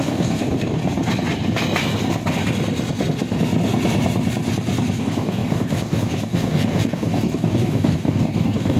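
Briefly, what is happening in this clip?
Passenger train running at speed, heard from inside the coach: a steady rumble of wheels on rails, with a few faint clicks as the wheels pass over rail joints.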